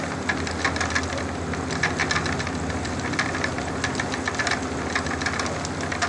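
Wooden spinning wheel running steadily as yarn is spun: a low, even whir from the turning flyer and bobbin, with light, irregular clicking.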